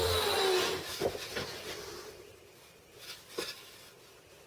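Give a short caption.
Wood knocking and rubbing as a board and wooden jig are handled against the saw fence.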